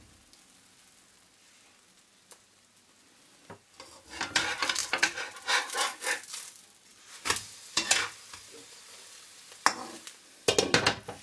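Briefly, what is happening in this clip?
Cake batter frying in a covered pan: sizzling, with intermittent clatter of the pan and lid.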